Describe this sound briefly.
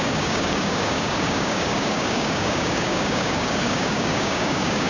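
Loud, steady rush of whitewater: a river in spate pouring over rapids and falls between boulders.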